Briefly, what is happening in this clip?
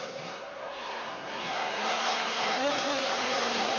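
World Rally Cars with 1.6-litre turbocharged four-cylinder engines at full attack, passing one after another on gravel. The engine pitch climbs and drops sharply again and again through gear changes and lifts, over the hiss and spray of gravel from the tyres.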